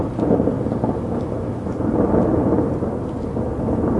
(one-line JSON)
{"title": "Cologne - Fireworks in the distance", "date": "2009-08-06 22:54:00", "description": "Hearing fireworks in the distance - sounds like distant canons of a civil war - spooky!", "latitude": "50.97", "longitude": "6.95", "altitude": "49", "timezone": "Europe/Berlin"}